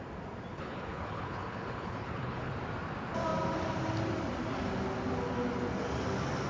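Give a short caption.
City street traffic.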